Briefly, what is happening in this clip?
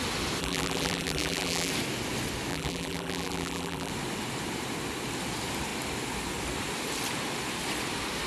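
Ocean surf breaking and washing over the shore in a steady, dense rush, with wind rumbling on the microphone.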